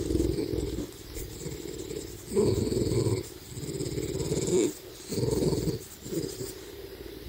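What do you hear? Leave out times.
Bobcat purring faintly, the purr swelling and fading in pulses with each breath.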